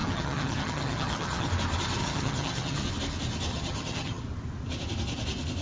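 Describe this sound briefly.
Graphite pencil scratching on drawing paper in continuous back-and-forth shading strokes.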